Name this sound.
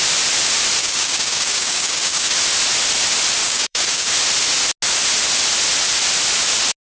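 static noise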